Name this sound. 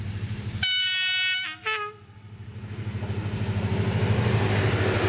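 passenger train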